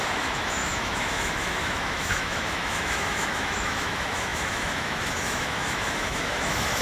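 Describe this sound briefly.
Street traffic on a wet road.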